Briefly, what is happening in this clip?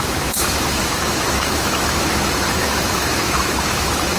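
Steady rushing of a swollen river, with a few sharp clicks and brief rustles of hydrangea foliage as spent flower heads are picked off.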